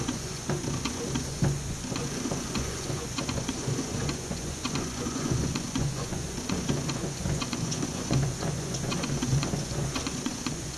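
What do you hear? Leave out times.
Burning fabric slip-on ballerina shoe crackling, a steady run of small irregular clicks and pops as the flames eat into it.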